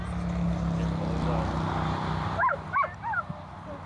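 Australian Cattle Dog barking three short, sharp, high-pitched barks in quick succession near the end, over a steady low hum in the first half.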